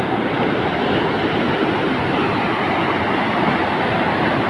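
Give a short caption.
Floodwater rushing and sloshing along the aisle inside a bus, in a steady loud wash mixed with the bus's running noise.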